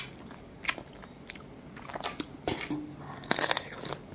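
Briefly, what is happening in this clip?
Close-miked biting and chewing of raw blue swimming crab in a spicy salad: a string of sharp crunches and clicks as shell and meat are bitten, with three longer, rougher sounds spread among them.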